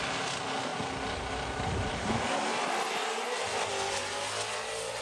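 Two cars launching side by side off a drag-strip start line at full throttle, their engines loud and climbing in pitch as they pull away.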